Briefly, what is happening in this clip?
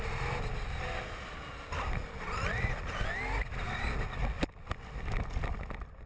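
Radio-controlled monster truck running flat out on pavement, its motor whine rising and falling in pitch again and again as it speeds up and eases off. Under it is a heavy rumble of tyres and wind on the microphone riding on the truck.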